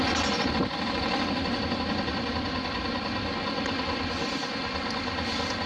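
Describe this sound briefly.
Engine of a Hino Blue Ribbon RC monocoque bus running, heard from inside the bus as a steady, many-toned engine note.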